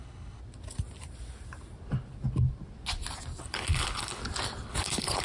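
Thin plastic wrapper on a stack of trading cards crinkling and tearing as it is pulled open by hand, starting about two and a half seconds in and getting louder; before that, only a few faint taps.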